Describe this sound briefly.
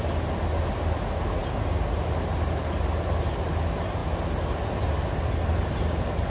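Insects chirring steadily in a continuous high-pitched trill.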